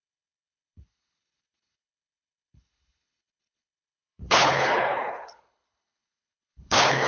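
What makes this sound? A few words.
pistol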